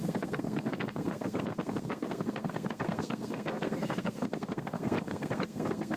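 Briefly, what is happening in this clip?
Speedboat under way at speed: a steady low engine hum under heavy wind buffeting on the microphone and rushing water.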